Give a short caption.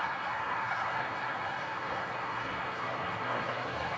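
A bilevel commuter train passing, its diesel locomotive giving a steady low engine drone that grows louder as the locomotive goes by, with clicking wheel and rail noise.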